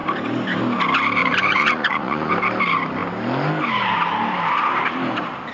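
A car skidding with its tyres squealing in wavering pitches over the engine, fading away near the end.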